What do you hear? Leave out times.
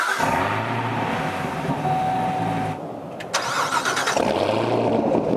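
2019 Corvette ZR1's 6.2-litre supercharged V8 being started: the starter cranks.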